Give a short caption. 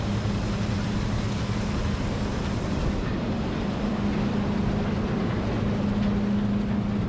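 Large diesel harvest machinery running steadily: a constant engine drone with a strong low hum under a wide mechanical rush.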